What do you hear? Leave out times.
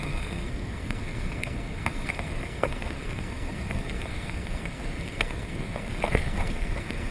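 Footsteps and brushing through leafy ground cover: quiet rustling with scattered crackles and snaps of leaves and twigs, a few louder brushes now and then.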